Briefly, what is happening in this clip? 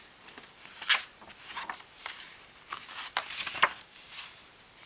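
Pages of a hardcover picture book being turned by hand.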